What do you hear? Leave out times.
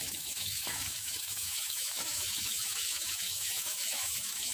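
Shallots, garlic and sliced red chillies sizzling in hot oil in a wok while a metal spatula stirs them.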